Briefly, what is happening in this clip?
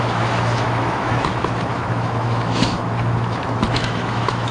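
Rubbing and bumping of a handheld camera being moved against hair and clothing.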